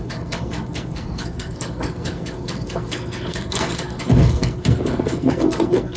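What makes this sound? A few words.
jar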